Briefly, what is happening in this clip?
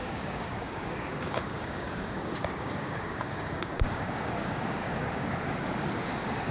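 Steady rushing of a river in flood, with a few sharp knocks.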